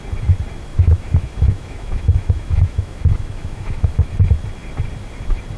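Low, muffled thumps, about two a second and a little irregular, with faint clicks on some: the footfalls and handling knocks of a handheld camera carried at a walk.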